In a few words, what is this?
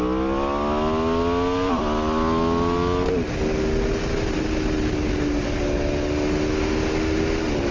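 motorcycle engine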